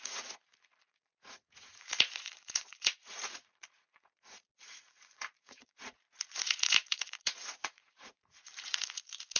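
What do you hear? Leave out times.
Purple sprinkle slime being squeezed and kneaded in both fists.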